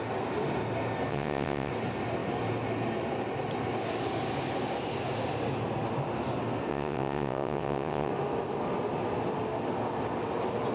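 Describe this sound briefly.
Interior running sound of a Tokyo Metro 03 series chopper-control subway car at speed: a steady rumble of wheels on rail with a hum that slowly drifts in pitch.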